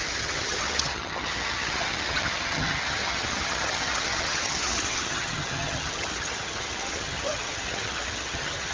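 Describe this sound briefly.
Steady rush of a shallow stream flowing over rocks, with occasional low rumbles.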